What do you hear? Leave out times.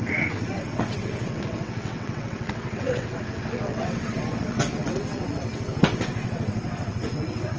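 Steady low mechanical hum under faint background voices.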